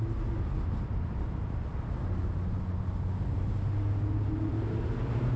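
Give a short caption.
Car engine and tyre noise while driving. The engine's pitch rises as it accelerates through the gears after pulling away, and rises again several more times, over steady road and wind rumble.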